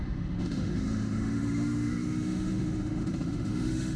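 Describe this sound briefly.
Dirt bike engine running under acceleration.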